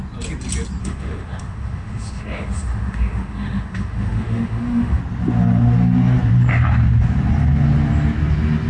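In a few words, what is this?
climbing gear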